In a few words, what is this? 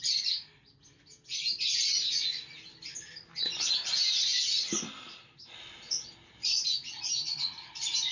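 lovebirds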